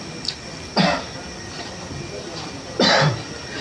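A man coughing lightly twice, a faint cough about a second in and a louder one about three seconds in.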